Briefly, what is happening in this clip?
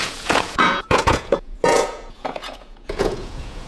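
Paper grocery bags rustling while items are taken out and set down on a kitchen counter, a quick run of knocks and clinks, a couple with a short ringing tone.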